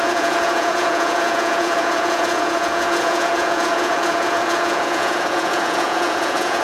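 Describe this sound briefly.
Monarch 16-inch engine lathe running steadily as its power feed takes a facing cut across a flame-cut steel plate in the three-jaw chuck.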